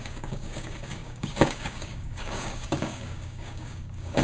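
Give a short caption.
A dog chewing and tearing at cardboard: a run of crackling, crunching strokes.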